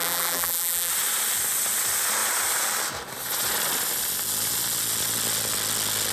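Crazy Bees ground spinners, small youth-category fireworks, burning on the ground with a loud, high hissing rush of sparks. The hiss dips briefly about two and a half seconds in, then comes back until near the end.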